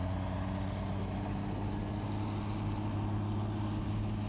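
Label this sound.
engine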